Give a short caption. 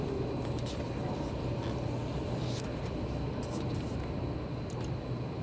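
Running noise inside an Odakyu limited express train on the move: a steady rumble of wheels on rail, with a few sharp clicks spread through it.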